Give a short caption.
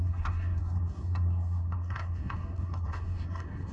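Light metal clicks and rubbing as a drain plug is threaded by hand back into a Duramax diesel pickup's oil pan, over a steady low hum.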